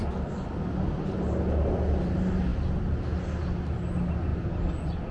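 An engine's low, steady hum and rumble that swells about one and a half seconds in and then eases.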